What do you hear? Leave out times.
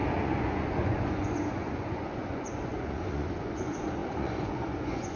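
Steady low rumble of traffic and rail noise at a level crossing, easing slightly.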